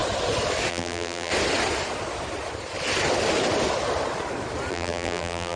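Small ocean waves breaking and washing up a sandy beach, in two surges, the second about three seconds in and louder. Some wind buffets the microphone.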